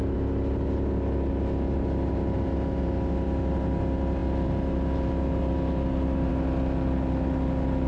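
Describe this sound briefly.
Donzi 18 speedboat's NASCAR V8 engine running at steady speed under way, with a heavy rumble of wind and water.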